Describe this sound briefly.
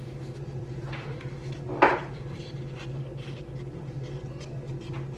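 Fingers rubbing and handling craft-foam flower petals.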